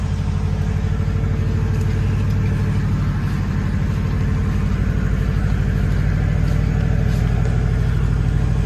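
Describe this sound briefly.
A steady low mechanical hum, like a motor running.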